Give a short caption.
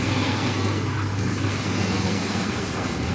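A steady low hum under faint background noise.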